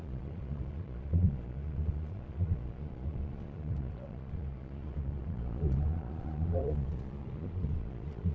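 Steady low rumble of road and engine noise inside a moving car's cabin, with a single thump about one and a half seconds in.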